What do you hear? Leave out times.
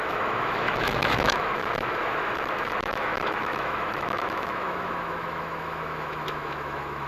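In-cabin sound of a VW Golf V GTI's turbocharged four-cylinder running at low revs.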